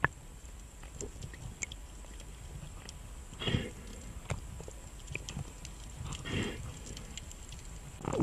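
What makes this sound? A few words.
water splashing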